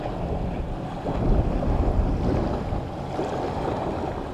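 Wind buffeting the microphone over the sound of water, with no motor running; the rumble swells for about a second roughly one and a half seconds in.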